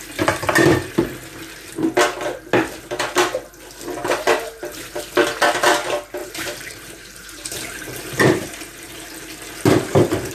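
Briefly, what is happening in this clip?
Kitchen tap running into a stainless steel sink during hand dishwashing, with repeated knocks and clatters of a stainless saucepan and plates against the sink and the draining rack.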